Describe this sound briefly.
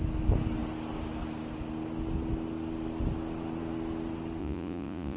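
A boat engine running with a steady low drone, with a few short low thumps.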